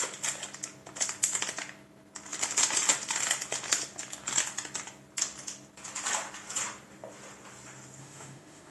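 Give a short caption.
Handling noise from unboxing a motherboard's accessories: paper card stock and plastic packaging rustling and crinkling under gloved hands.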